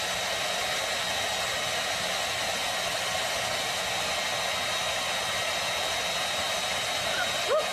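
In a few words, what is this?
hair dryer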